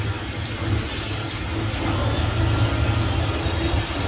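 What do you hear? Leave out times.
Studio tour tram running at a steady cruise, heard from a seat aboard the open-sided car.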